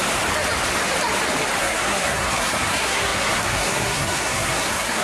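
Steady rushing outdoor background noise, even in level, with a flutter in the low end and faint brief high sounds scattered through it.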